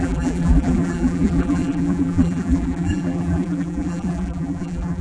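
Diesel switcher locomotive rolling past at close range, its engine running with a steady hum over the rumble of the moving engine, easing off a little near the end as it moves on.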